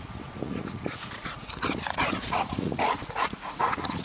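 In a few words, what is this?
dog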